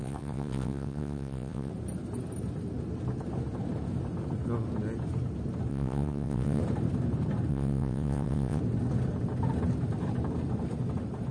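Road noise inside a moving car's cabin: tyres rumbling over cobblestone paving, with the engine running underneath. It is a steady low rumble that grows a little louder about halfway through.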